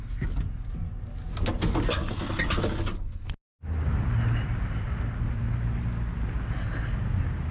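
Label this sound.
wind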